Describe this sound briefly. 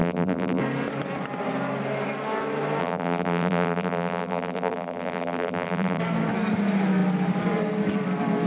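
DTM race cars' V8 engines lapping the circuit, several cars heard at once in a continuous loud drone, their pitch rising and falling as they accelerate, shift gears and pass.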